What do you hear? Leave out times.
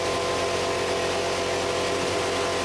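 The 2000 Mercury Villager's 3.3 L V6 engine running steadily at idle on its newly replaced distributor.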